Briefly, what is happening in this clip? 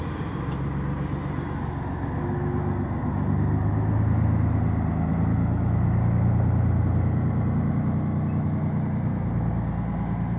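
Scania 113's six-cylinder diesel engine running under load as the truck pulls a loaded grain trailer away at low speed, its note rising and falling slightly.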